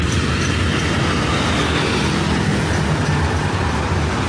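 Steady street traffic: motor vehicle engines running and passing, with a low engine hum under the road noise.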